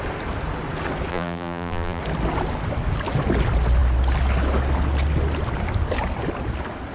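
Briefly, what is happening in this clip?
River water rushing and lapping against a kayak hull in a fast current, with scattered splashes and drips from paddle strokes.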